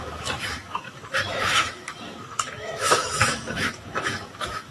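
Fingers scraping and pushing the last grains of rice across a ceramic plate, a run of irregular short rasping scrapes.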